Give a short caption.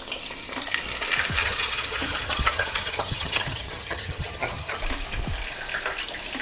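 Flour-coated chicken breast frying in hot oil in an electric deep fryer.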